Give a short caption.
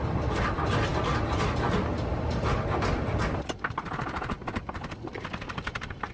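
Kitchen knife chopping vegetables on a wooden cutting board.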